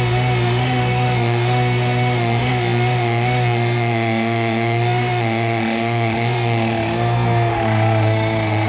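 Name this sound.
chainsaw engine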